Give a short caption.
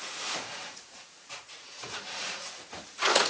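Handling noise as a Makita circular saw is set down and slid along a plywood guide rail: several knocks and short scrapes of the saw's base plate on the wood.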